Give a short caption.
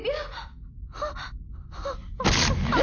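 A woman's short frightened gasps and whimpers, a string of brief breathy cries with pauses between.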